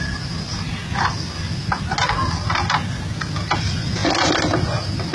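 Plastic bottle trap being handled and shifted on the dirt: scattered light clicks and crackles of plastic, with a denser, louder cluster near the end.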